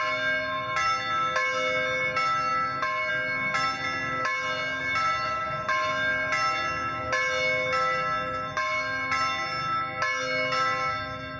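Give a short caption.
Church bells pealing.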